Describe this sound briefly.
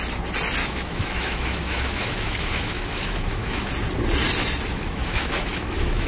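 Clear plastic wrapping crinkling and rustling in short, irregular crackles as hands unwrap a set of bangles from it.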